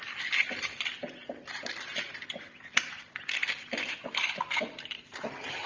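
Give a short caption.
Poultry sounds: a broody hen's harsh, noisy clucking, with faint short rising peeps of newly hatched chicks.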